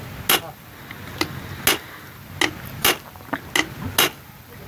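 Hammer striking metal: about ten sharp, ringing taps at irregular intervals, tapping the new fuel cam and its locking pin tight on the camshaft of a Lister diesel engine.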